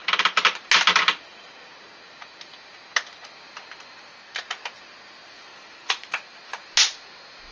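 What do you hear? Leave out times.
Hands handling a phone and plastic phone cases on a desk.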